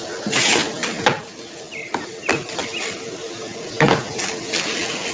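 Ripe guavas being lifted out of a paper-lined cardboard box and set into a plastic tub: paper and straw rustling, with a few sharp knocks as the fruit is put down against the plastic.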